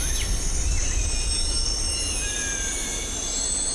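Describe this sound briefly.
Several birds singing and chirping together, with many quick downward-sliding chirps and high trills, over a low steady rumble.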